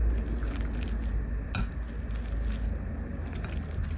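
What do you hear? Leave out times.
Metal potato masher squishing boiled potatoes in a glass bowl, with a few sharp clicks as the masher knocks against the bowl.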